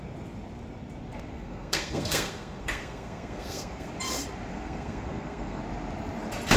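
A heavy green metal door being opened, with a few clacks of the latch and handle, then swinging shut with a loud bang near the end. A steady rumble of traffic runs underneath.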